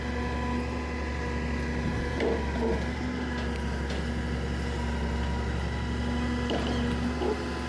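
Engine running steadily with a low hum, under a claw garbage truck's grapple loading carpet, with a few short dull knocks about two and two and a half seconds in and again near the end.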